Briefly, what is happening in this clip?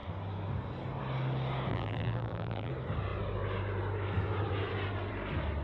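JetCat P400-Pro-LN turbine of a large-scale Fiat G.91 RC jet model in flight, a steady jet rush and whine.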